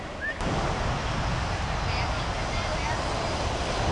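Wind rumbling on the microphone over the steady wash of beach surf, with a click just over half a second in, after which it is a little louder. Faint voices are in the background.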